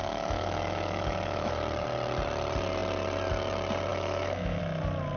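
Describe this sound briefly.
A John Deere garden tractor's engine running hard under load while it drags a weight-transfer pulling sled. The pitch climbs as the pull begins, holds high and wavers as the sled bears down.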